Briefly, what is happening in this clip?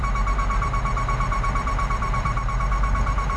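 Scania P420 dump truck's diesel engine running steadily through the PTO, driving the hydraulic hoist as the tipper body lifts, heard from inside the cab.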